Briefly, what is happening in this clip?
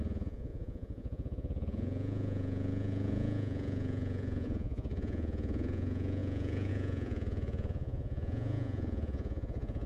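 Kawasaki KLR650's single-cylinder four-stroke engine pulling along a dirt trail, its pitch rising and falling over and over as the throttle is opened and closed.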